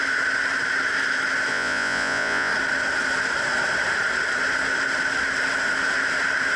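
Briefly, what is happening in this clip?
Jet ski engine running steadily under way, a constant hum over rushing water and wind.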